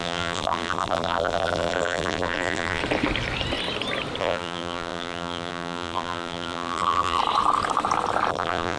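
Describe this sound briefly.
Water being poured into a glass teapot over herbs and flowers, and later herbal tea poured from the teapot into a pear-shaped tea glass, with the splashing and trickling of the liquid.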